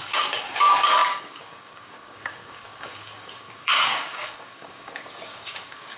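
Aluminium pressure cooker lid scraping and clanking against the pot as it is turned and worked loose, with the pressure already released. One sharp metal clank near four seconds in as the lid comes out.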